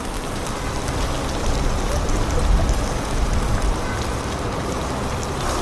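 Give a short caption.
Meat and ribs sizzling on a grill, a steady crackling hiss that shifts in level at each change of shot, with a low rumble swelling in places.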